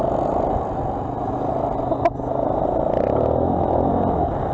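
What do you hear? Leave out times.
Onboard sound of a quad bike (ATV) engine running under way, its revs swelling several times as the throttle opens.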